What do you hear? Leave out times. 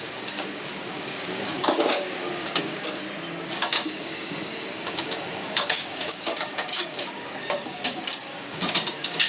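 Irregular clicks, clinks and rattles of hand tools and metal parts being worked loose from a 1977 VW Bay Window Bus front door as it is stripped, with a few quick runs of clicking.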